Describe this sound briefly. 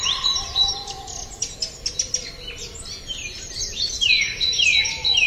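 Dawn chorus of several birds: dense overlapping chirps and trills.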